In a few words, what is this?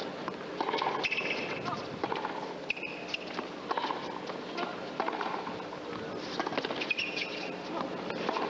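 tennis ball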